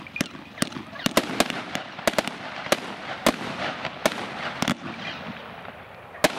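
Multi-shot consumer fireworks cake (torta) firing: a rapid, irregular string of sharp shots and bursts, roughly three a second, pausing briefly before a quick cluster of shots near the end.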